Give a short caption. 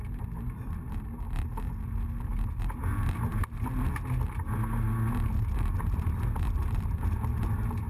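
Rally car engine heard from inside the stripped, caged cabin, driven hard at high revs, its pitch rising again and again as it pulls.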